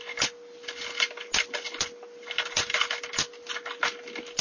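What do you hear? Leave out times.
Cardboard box and packaging being opened and unwrapped, sped up, so the rustling, crackles and sharp snaps and taps come quickly one after another. A faint steady hum runs underneath.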